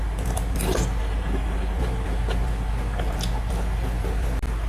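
Metal spoon clinking and scraping against a ceramic soup bowl a few times, with the sharpest clink about half a second in, over a steady low hum.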